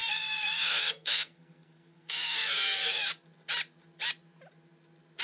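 Battery-powered surgical drill running in on-off bursts on a pin at the knee cutting block: a long run, a short blip, another run, two quick blips, then a run starting near the end. Its whine sags slightly in pitch during each run.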